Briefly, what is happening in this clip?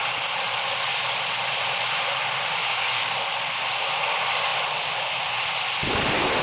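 Steady outdoor hiss of wind noise.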